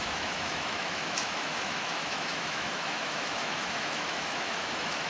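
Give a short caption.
Steady rain falling, an even hiss with occasional sharper drop ticks.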